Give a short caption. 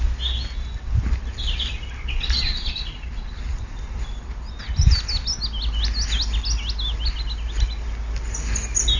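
Wild birds singing: scattered chirps and short whistles from several birds.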